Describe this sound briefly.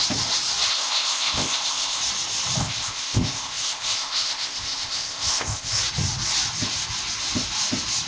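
Hand sanding the primed face of an MDF cabinet door with 320-grit paper on a small pad.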